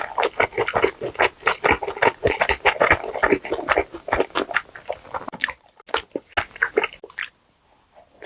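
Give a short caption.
A person chewing a soft sausage-filled bread roll, with moist mouth sounds and small clicks in bouts.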